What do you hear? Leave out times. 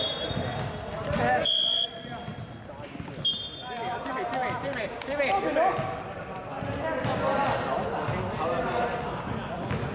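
Basketball bouncing on a hardwood court during play, with indistinct voices of players and onlookers calling out, echoing in a large sports hall.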